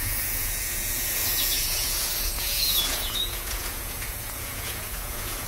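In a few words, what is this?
ambient noise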